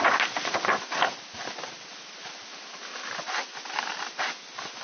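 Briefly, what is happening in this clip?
Scissors cutting through sheet paper.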